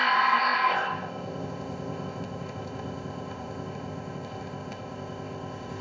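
PRESTO fare-gate card reader sounding its rejection tone, a steady buzzing tone that cuts off about half a second in: the card has already been tapped and is refused. A steady low machine hum continues underneath.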